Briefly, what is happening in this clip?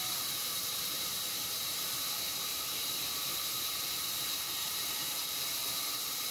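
Sawmill saw cutting lengthwise through a mango log: a steady high-pitched whine over a hiss, running without a break.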